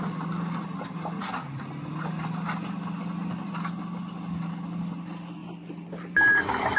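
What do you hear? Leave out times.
Caterpillar D9R bulldozer's diesel engine running steadily under load, its pitch shifting slightly a couple of times.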